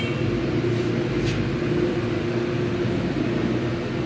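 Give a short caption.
Steady mechanical hum at one constant pitch.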